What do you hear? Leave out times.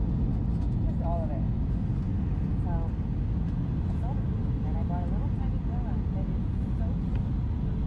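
Steady low rumble of cabin noise inside an Airbus A319 airliner on descent: engine and airflow noise heard through the fuselage.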